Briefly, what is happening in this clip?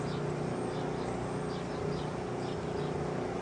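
An engine running steadily at one speed, a constant drone that does not change in pitch, with faint short high chirps scattered over it.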